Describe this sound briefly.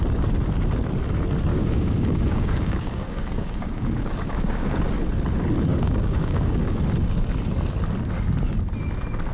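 Mountain bike riding fast down a dirt trail: a steady rush of wind on the microphone over the rumble of tyres on the dirt, with occasional knocks from the bike over bumps.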